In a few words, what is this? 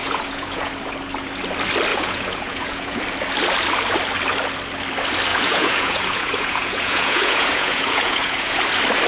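lake waves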